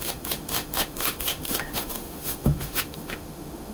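Tarot deck being overhand-shuffled, a quick run of light card slaps about four a second that stops about two seconds in. A single low thump follows a little later.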